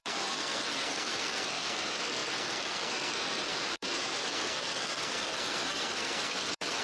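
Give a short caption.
Steady rushing noise of a large whitewater rapid, picked up by a camcorder microphone.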